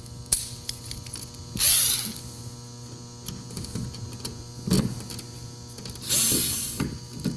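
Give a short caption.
A steady electrical hum runs throughout.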